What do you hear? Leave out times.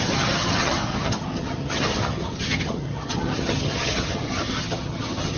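Uneven rubbing and scraping as hands move and handle LED backlight strips on a TV's metal back panel, over a faint steady hum.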